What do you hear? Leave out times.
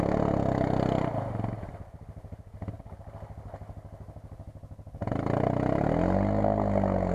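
ATV (quad bike) engine revving up and down again and again as the quad works at the edge of the water against a muddy bank, with quieter spells between the bursts of throttle.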